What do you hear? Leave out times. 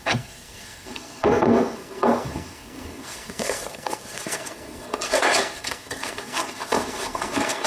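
Ceramic mugs and a kettle being handled and set down on a kitchen counter and wooden cutting board: scattered knocks and clinks.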